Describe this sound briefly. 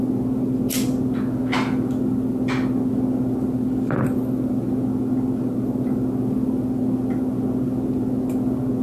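Scattered small clicks and taps of hands handling a stainless revolver and small metal sight parts.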